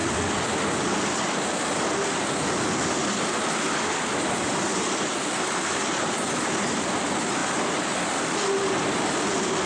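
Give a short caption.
Tank cars of an oil train rolling past at speed: steel wheels running loud and steady on the rails.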